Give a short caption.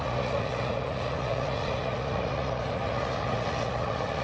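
John Deere 8R tractor's diesel engine running steadily under load as it pulls a tillage implement through the ground, a constant low drone.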